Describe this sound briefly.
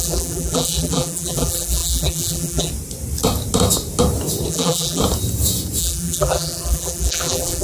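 Close-miked chewing of pabda fish by hand, with many small, quick wet clicks and soft mouth noises.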